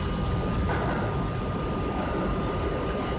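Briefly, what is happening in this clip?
An R32 subway car running through a tunnel, heard from inside the car: a loud, steady rumble of wheels on rail and traction motors, with a thin steady whine throughout.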